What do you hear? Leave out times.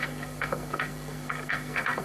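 Irregular light clicks and taps of a plastic extension-cord reel housing being handled as its loosened cover is lifted off.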